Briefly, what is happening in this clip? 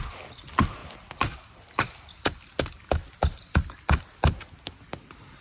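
Small hammer knocking a knife blade down through a piece of resin-soaked ponderosa pine fatwood to split it.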